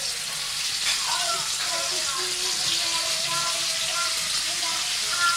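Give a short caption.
Food frying in a pan.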